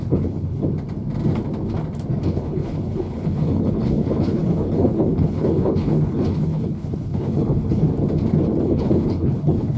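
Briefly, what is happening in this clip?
Steady low rumble of a passenger train running on the rails, heard from inside the carriage, with scattered light ticks.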